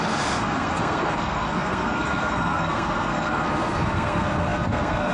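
Metal singing bowl rubbed around its rim with a wooden striker, giving a steady high ringing tone; a lower ringing tone swells in near the end. A steady low outdoor rumble lies underneath.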